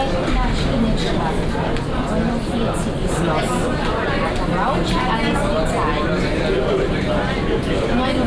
Vienna airport, arrival hall, ambience